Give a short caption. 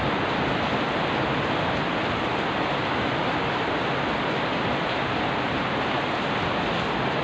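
Steady heavy rain falling and splashing on wet surfaces, an even hiss that neither builds nor eases.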